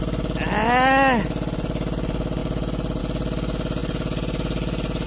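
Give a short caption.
Boat engine idling with a steady drone.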